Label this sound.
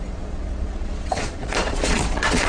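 paper bag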